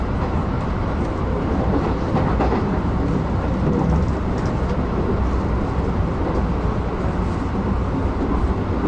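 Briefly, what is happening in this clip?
Interior of a Nishitetsu limited express train running on the Tenjin Ōmuta Line: a steady low rumble with scattered clicks and knocks.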